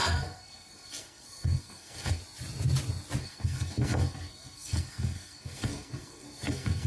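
Hands kneading and pressing a ball of pastry dough on a tabletop: irregular dull thumps and short knocks, with a sharper knock just after the start.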